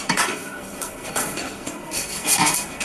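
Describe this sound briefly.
Stainless steel pots and vessels clinking and knocking a few times as a cloth of steamed ragi puttu is lifted out of an idli steamer pot.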